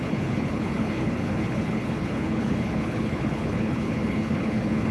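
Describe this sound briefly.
Cabin noise of a Boeing 737 airliner on its descent: a steady drone of jet engines and rushing air with a constant low hum, unchanging throughout.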